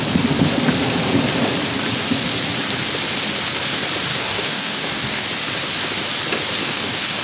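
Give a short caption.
Thunder rumbling in long rolls.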